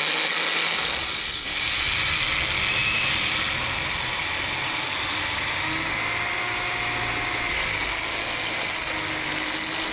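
Electric drill running a step drill bit, cutting holes through the metal end plate of a Yamaha XJR1300 muffler. The drill runs steadily with a brief dip about a second in, starting and stopping abruptly.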